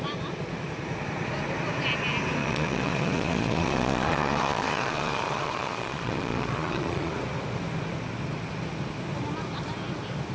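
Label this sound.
traffic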